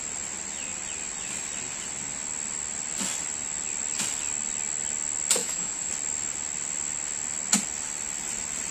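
A steady high insect whine, with four sharp cracks of branches and twigs from someone climbing in a tree. The loudest two come about five and seven and a half seconds in.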